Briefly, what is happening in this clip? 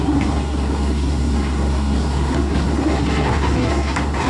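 Komatsu crawler excavator's diesel engine running steadily while the bucket scoops stones out of muddy water, with repeated sharp clanks of rock against the steel bucket.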